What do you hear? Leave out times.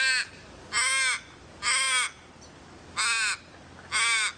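Australian raven calling.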